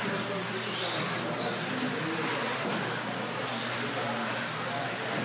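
Electric radio-controlled 4WD racing buggies running laps, their motors whining high and rising and falling in pitch as the cars speed up and slow down.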